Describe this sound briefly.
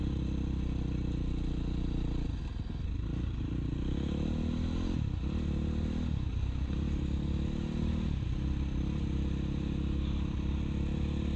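Dirt bike engine running under load, heard from the rider's seat.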